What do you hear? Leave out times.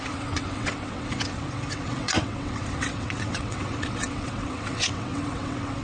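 Hoof knife paring the sole of a Clydesdale's hoof: a run of small crisp cuts and clicks.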